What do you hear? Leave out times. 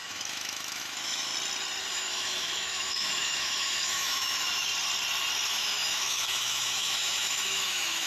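Kubota M6040SU tractor's diesel engine pulling a loaded trailer through mud, its pitch rising and falling with the load.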